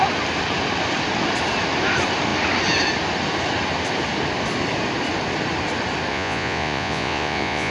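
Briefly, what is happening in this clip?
Steady wash of sea surf and wind.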